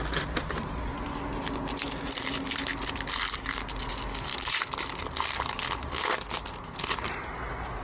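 Foil wrapper of an Upper Deck hockey card pack being torn open and crinkled by hand, in a run of sharp crinkles from about one and a half seconds in until near the end.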